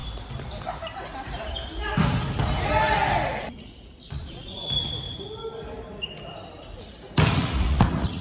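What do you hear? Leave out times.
Indoor volleyball rallies: the ball is struck and hits the floor with sharp slaps, and players shout calls, all echoing in a large gym. Short high squeaks, likely shoes on the court floor, come through between the hits.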